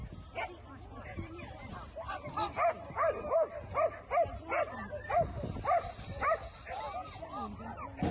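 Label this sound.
dog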